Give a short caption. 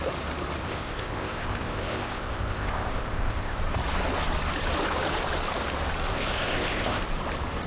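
Water washing and trickling along the quay from a large cruise ship's wake, over the ship's low, steady engine drone.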